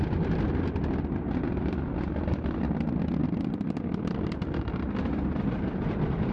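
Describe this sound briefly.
Atlas V rocket's RD-180 first-stage engine heard from miles away during the climb after launch: a loud, steady, deep rumble.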